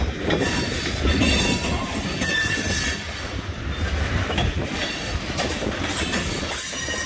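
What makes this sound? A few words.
freight train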